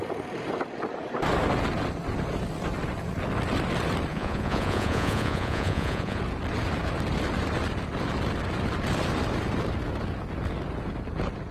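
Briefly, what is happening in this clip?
Polaris RZR side-by-side buggy running at road speed.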